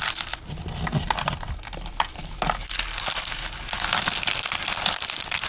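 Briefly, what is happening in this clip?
Gym chalk blocks with a cornstarch crust crushed and crumbled in a bare hand: dense crunching and crackling of breaking chalk and grinding crumbs, coming in runs with a few short pauses.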